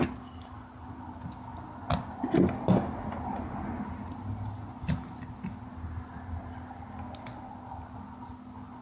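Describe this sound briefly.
A phone being set down on a wooden desk.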